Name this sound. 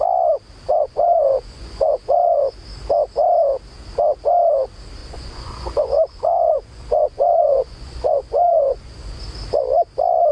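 dove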